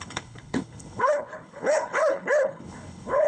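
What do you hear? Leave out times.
Dog barking.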